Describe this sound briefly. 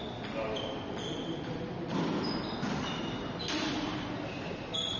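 Table tennis balls clicking off bats and the table in irregular hits, ringing in a large hall.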